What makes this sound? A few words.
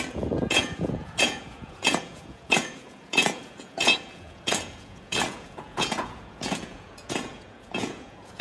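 procession knocking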